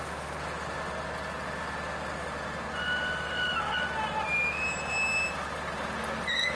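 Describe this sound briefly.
Vintage Weserhütte cable-operated face shovel at work.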